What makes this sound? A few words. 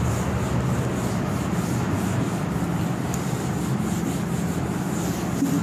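board eraser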